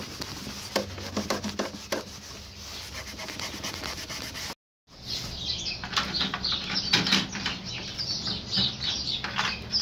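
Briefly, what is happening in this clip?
Wet sponge scrubbing and wiping a metal-edged label panel.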